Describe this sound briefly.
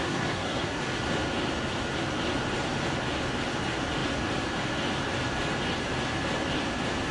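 Large two-stroke marine diesel engine running steadily in a ship's engine room: a loud, even mechanical din with a steady high-pitched whine over it.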